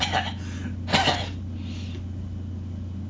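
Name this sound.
cough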